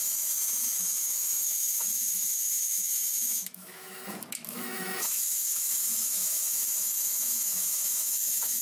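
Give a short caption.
Richpeace automatic pattern sewing machine running as it stitches a shoe upper through a template.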